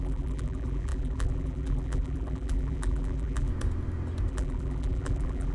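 Typing on a computer keyboard: irregular key clicks in quick runs, over a steady low hum.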